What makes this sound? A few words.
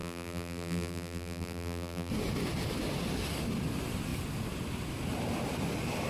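ocean waves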